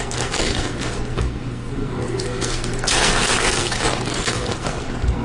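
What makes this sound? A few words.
card pack wrapper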